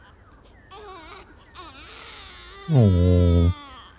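An infant crying thinly, in wavering high-pitched wails, from about a second in. About three seconds in, a man's low voice sounds briefly and louder than the cry.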